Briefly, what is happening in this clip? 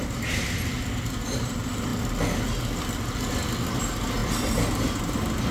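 Steady noise of machine-shop machinery running, with a low hum, and a few short metallic clinks scattered through.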